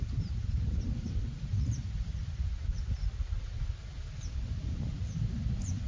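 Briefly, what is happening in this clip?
Wind rumbling on the microphone.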